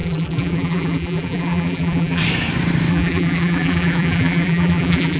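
Steady low hum of an engine running, with a brief high squeak about two seconds in.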